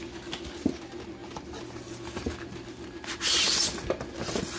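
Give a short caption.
Crumpled kraft packing paper and a styrofoam box rustling and scraping against cardboard as things are handled in a shipping box.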